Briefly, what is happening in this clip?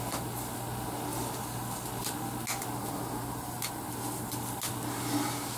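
Small rubber bands being fastened onto locks of hair by hand, with fingernails clicking: about ten scattered short, sharp clicks and snaps.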